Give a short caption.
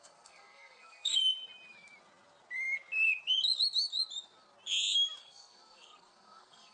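A thrush singing.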